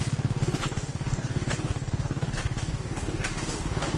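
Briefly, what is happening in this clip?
Engines running steadily, a low steady drone with crackling clatter over it.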